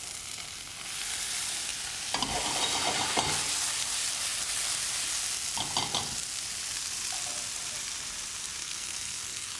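Vegetables sizzling in hot oil in a frying pan as wet, just-blanched vegetables go in straight from boiling water and are stir-fried. The sizzle grows louder about a second in, with a few short knocks of the utensils against the pan.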